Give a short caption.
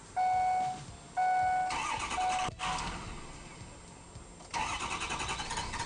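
Ford 6.0 Power Stroke diesel V8 with the key on.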